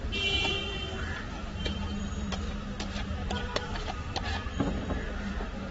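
Street background of low traffic rumble with a steady low hum, a brief high-pitched tone just under half a second in, and scattered light clicks and taps of plastic curd tubs and a spoon handled on a steel counter.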